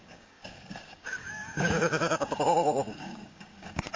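A person yelling and laughing with a loud, wavering voice for about a second, from a little before the middle, while a snow tube rider crashes. A few sharp knocks near the end.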